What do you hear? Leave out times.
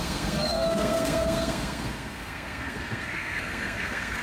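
New York City subway train running in along the platform.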